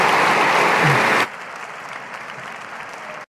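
Audience applauding in a large hall. About halfway through the applause drops suddenly to a faint level, and it cuts off entirely just before the end.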